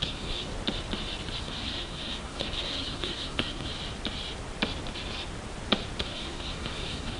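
Stylus writing on a tablet: faint, quick scratchy strokes with small sharp taps as the letters are drawn.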